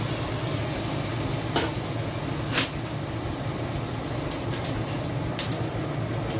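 A steady low hum and hiss of kitchen machinery, crossed by a few sharp knocks of a metal pan against an aluminium cooking pot as masala is tipped out, two of them about a second apart near the middle.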